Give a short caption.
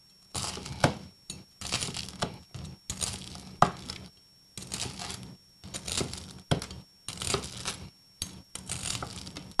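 A knife cutting through the crust of grilled Italian bread on a wooden cutting board.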